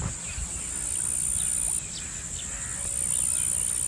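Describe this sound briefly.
Outdoor ambience of a steady high-pitched insect drone.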